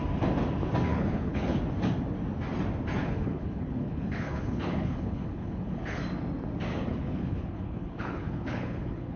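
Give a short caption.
New York City Subway R188 train departing on elevated track, its wheels clacking rapidly over the rail joints as the cars roll past.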